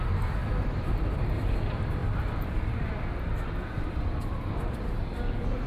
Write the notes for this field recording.
Walking through the park, There are various types of activities in the square residents, Binaural recording, Zoom H6+ Soundman OKM II